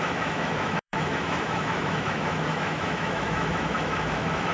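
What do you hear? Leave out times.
Steady mechanical background hum with no distinct events.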